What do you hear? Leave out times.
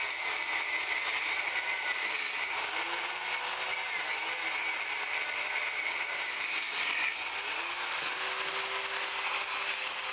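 Angle grinder cutting through the metal pump assembly of a Kärcher pressure washer. The motor's pitch dips and recovers several times as the disc bites under load.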